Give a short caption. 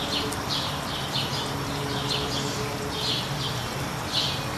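A Welsh springer spaniel chewing and crunching on a stick.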